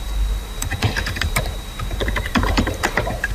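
Typing on a computer keyboard: a run of irregular key clicks.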